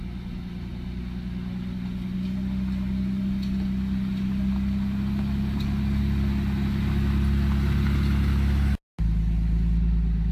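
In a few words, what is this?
car engine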